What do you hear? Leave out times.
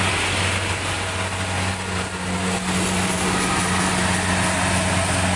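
Kubota DC-70G Plus crawler combine harvester's diesel engine running steadily while the machine cuts and threshes rice, a continuous low drone with a wide noisy rush from the working machinery over it.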